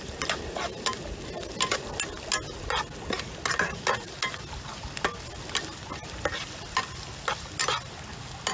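Metal spatula clinking and scraping against a frying pan while stir-frying, in quick irregular clicks, two or three a second.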